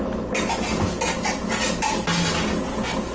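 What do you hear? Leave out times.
Metal utensil clinking and scraping against a dish in many irregular clicks.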